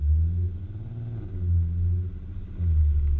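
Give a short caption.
Volkswagen Passat 3.6L VR6 exhaust with Magnaflow mufflers, heard right at the tailpipe as the car pulls away and accelerates.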